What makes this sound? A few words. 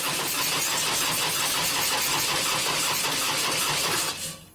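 motorcycle starter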